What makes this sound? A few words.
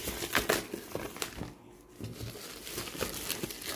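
plastic mailer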